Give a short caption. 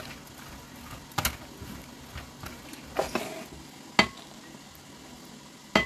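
A block of cheese rubbed up and down a metal box grater resting on a plastic cutting board.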